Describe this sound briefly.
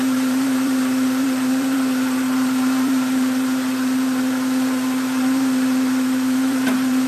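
Countertop blender running at one steady speed, blending a green smoothie of watermelon rind: a loud, even hum that holds the same pitch throughout.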